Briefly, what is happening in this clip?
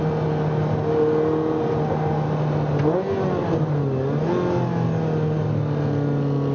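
Ferrari 348's V8 engine heard from inside the cabin on a track.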